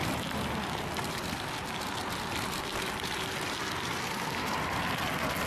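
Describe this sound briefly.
Mountain bike tyres rolling and crunching over loose gravel and sand, a continuous rough noise that swells and eases as the bike moves along.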